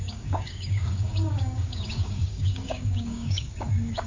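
Chickens heard faintly: many short, high chirps, typical of chicks peeping, repeat all through, with a few lower clucks among them.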